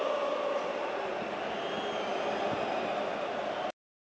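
Large football stadium crowd singing together, heard through a TV broadcast; the sound cuts off abruptly just before the end.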